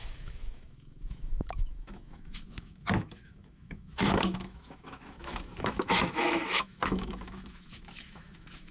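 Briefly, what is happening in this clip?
Cordless drill boring holes in a plastic water bottle.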